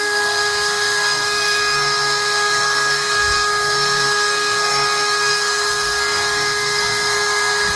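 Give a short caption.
DeWalt compact router spinning at a steady high whine on a chain-driven vertical CNC sled, carving into plywood.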